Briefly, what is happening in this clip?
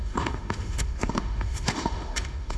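Tennis ball being struck by rackets and bouncing on the court during a rally: a string of sharp pops.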